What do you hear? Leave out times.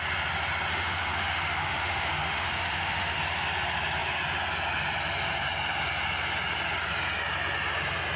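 Tractor diesel engines running hard under load, as two tractors haul a heavily loaded sugarcane trolley.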